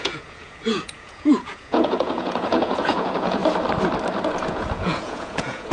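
A TVS motorcycle's electric starter cranking the engine steadily for about four seconds, beginning about one and a half seconds in, with the engine not catching.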